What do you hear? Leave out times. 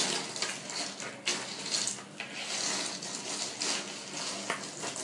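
Small hard plastic toy animal figures being swept, shuffled and slid across a tabletop by hand: a continuous rustling with many light clicks as the pieces knock together.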